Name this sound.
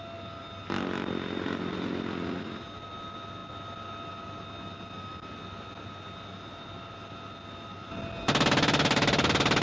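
minigun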